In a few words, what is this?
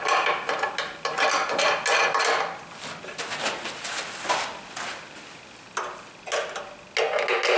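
machine assembly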